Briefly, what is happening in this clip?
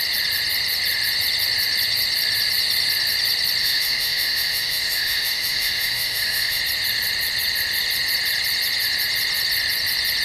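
Steady chorus of night insects trilling without a break. A faint owl hoots in short series of about three low notes.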